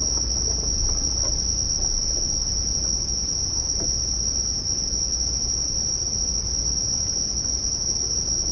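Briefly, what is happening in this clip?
Crickets chirping as a steady, unbroken high-pitched trill.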